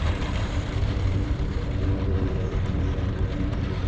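Losi Mini JRXT 1/16-scale RC truck's brushed electric motor and drivetrain whining at a steady pitch as it drives, with wind rumbling on the microphone.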